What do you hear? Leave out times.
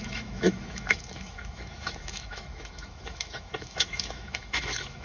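Close chewing of a bite of a Pizza Hut Melt, a folded thin-crust pizza with a crispy crust: soft crunches and mouth clicks scattered through.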